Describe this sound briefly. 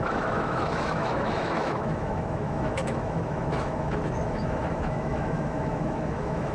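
Electric tram running along snow-covered rails, heard from the driver's cab: a steady low rumble of wheels and running gear.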